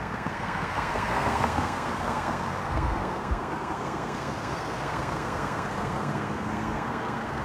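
City street traffic: cars driving through an intersection, a steady wash of engine and tyre noise that swells briefly about one and a half seconds in.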